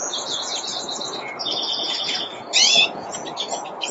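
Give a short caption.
Several small songbirds chirping and singing, short calls, trills and warbled phrases following one another with hardly a pause.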